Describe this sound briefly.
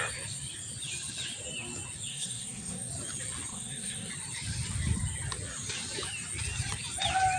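Several birds calling and chirping.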